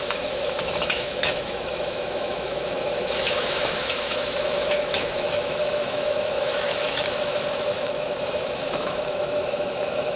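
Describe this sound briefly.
Sliced garlic, chili, onion and scallion whites sizzling as they are stir-fried in a carbon-steel wok, with a metal ladle scraping and ticking against the wok. A steady drone runs underneath.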